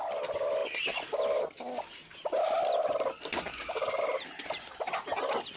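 Broody native hen sitting on her nest of newly hatched chicks, giving about four drawn-out clucks, each half a second to a second long. A sharp tap comes about three seconds in.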